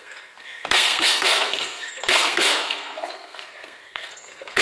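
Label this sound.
punching ball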